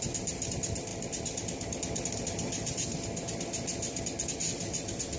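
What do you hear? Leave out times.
Railway turntable rotating, its drive machinery running steadily with a fast, even rattle.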